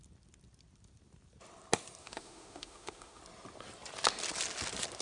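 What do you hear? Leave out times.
Wood campfire crackling faintly, with scattered sharp pops.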